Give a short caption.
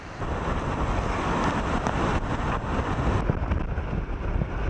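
Hurricane wind and heavy rain, a steady rushing noise with wind buffeting the microphone.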